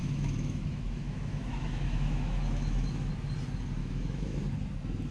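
Steady low rumble of motor-vehicle engines and traffic.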